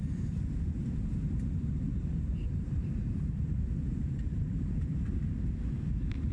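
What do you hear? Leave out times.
Steady, loud low rumble of jet engines and airflow inside the cabin of an Airbus A320-family airliner in flight.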